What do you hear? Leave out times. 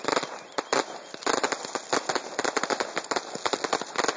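Fireworks going off close by: a continuous hiss of comets and fountains shooting up with scattered pops.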